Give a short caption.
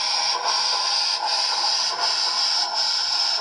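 Soundtraxx Tsunami2 sound decoder in an HO scale steam locomotive model playing steam sounds through its small speaker as the model runs.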